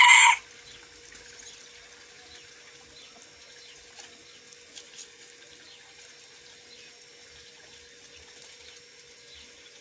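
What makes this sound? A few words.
chicken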